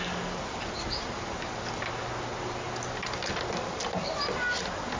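Small metallic clicks and light rattles of a chainsaw chain, its links knocking against the guide bar as the chain is worked by hand into the bar's groove. The clicks come in a short cluster about two and a half to four and a half seconds in.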